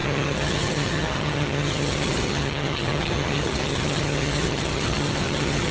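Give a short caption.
Large-format flatbed laser cutting machine running while its head marks fabric: a steady rushing noise with a low hum, and an airy hiss that swells and fades a few times.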